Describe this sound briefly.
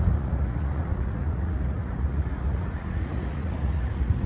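Wind buffeting the microphone: a gusting low rumble that swells and eases.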